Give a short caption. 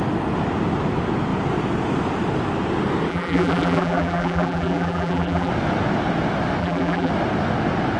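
Ocean surf washing on a beach, with wind noise on the microphone.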